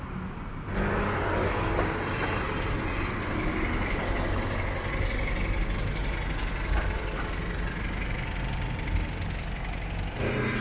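Road traffic on a busy city street: vehicle engines running and passing, a steady noise that swells about a second in, with a low engine hum coming up near the end.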